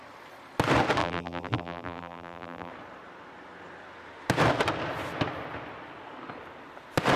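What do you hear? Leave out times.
Daytime fireworks display.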